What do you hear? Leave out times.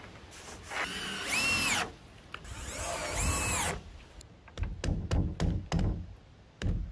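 Cordless drill driving screws into plywood decking.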